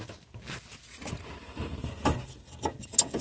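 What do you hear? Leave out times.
Hand-handling noise.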